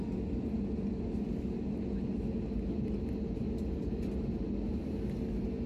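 Steady low rumble of an Airbus A320's engines and air system heard inside the passenger cabin while the airliner taxis after landing, with a short click about a third of half a second in.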